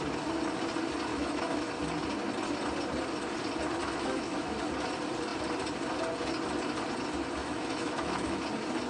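Band saw running steadily, its blade cutting through an aluminium cam cover.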